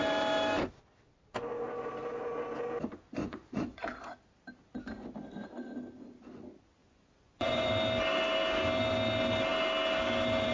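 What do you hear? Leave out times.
Milling machine running, an end mill cutting a slot in a steel bar, with a steady motor and gear whine.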